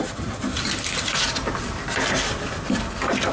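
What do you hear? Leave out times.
Paper instruction booklet being opened and its pages turned and handled: irregular bursts of paper rustling and crinkling.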